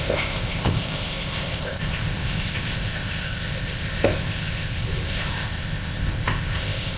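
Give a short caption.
A wooden spoon stirring beef, potatoes and tomato sauce in an aluminium cooking pot, the stew sizzling steadily underneath, with scattered short clicks and scrapes of the spoon against the pot.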